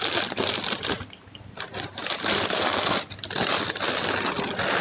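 Black plastic shipping bag crinkling and rustling in irregular bursts as it is handled and cut open with scissors.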